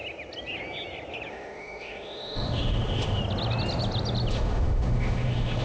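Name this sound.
birds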